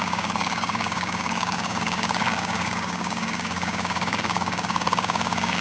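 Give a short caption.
Robinson R22 helicopter hovering low, its piston engine and two-bladed main rotor running steadily with a rapid, even chopping beat.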